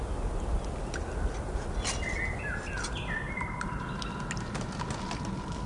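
Birds chirping in short bursts over a steady low ambient rumble, with scattered sharp ticks.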